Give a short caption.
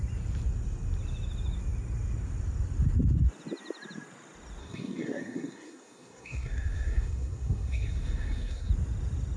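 Wind buffeting the microphone in long gusts, each a low rumble that swells sharply just before it drops away, with faint high chirps of small birds or insects throughout.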